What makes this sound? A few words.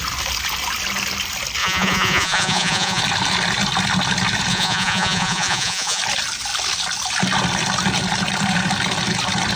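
running water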